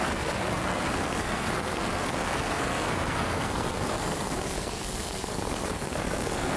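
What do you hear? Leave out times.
Quadcopter's electric motors and propellers buzzing steadily, with wind rushing over the microphone.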